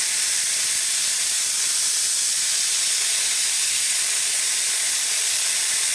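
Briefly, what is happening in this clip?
Air plasma cutter torch cutting steadily through half-inch steel plate: a continuous even hiss of the plasma arc and air jet. The machine is running on 110 volts, so the cut goes slowly at the limit of its capacity.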